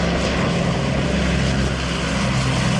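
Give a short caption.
Twin propeller engines of a Canadair CL-215 water bomber running at power, with the rush of spray as its hull skims the water scooping a load.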